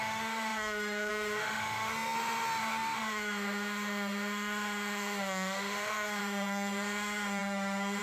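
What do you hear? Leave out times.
Gas chainsaw running at full throttle while cutting into a tree trunk. The engine's pitch dips briefly a few times as the chain bites under load.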